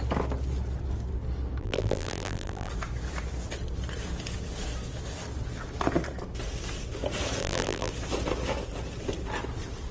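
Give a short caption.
Thin plastic shopping bags and a black trash bag rustling and crinkling while gloved hands rummage through packaged merchandise, with irregular clicks and clatters as packages knock together, over a low steady hum.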